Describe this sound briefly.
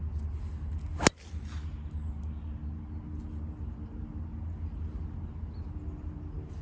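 A golf club striking the ball on a tee shot.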